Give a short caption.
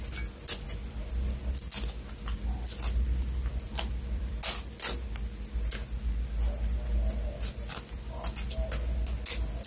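Dried squid being torn apart by hand, with irregular crisp snaps and crackles as the dry strips split.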